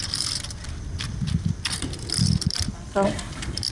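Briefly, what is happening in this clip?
Poker chips clicking and clattering as players handle their stacks at the table: many short, sharp clicks at irregular intervals, with faint murmured table talk underneath.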